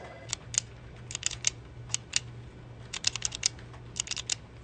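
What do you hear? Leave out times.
Light, sharp clicks in quick irregular runs, like fingers typing on a computer keyboard, over a low steady background hum.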